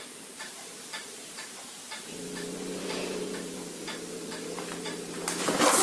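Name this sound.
clock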